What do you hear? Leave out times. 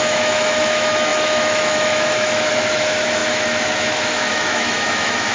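Household vacuum cleaner running with a steady motor whine.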